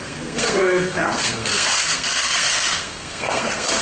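Indistinct voices in the room, a brief spoken sound about a second in, followed by scratchy rustling noises and two sharp clicks near the end.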